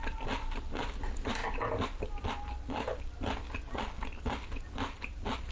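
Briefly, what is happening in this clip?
Close-miked chewing of a mouthful of raw julienned radish salad (mu-saengchae): a steady, rapid run of crisp crunches.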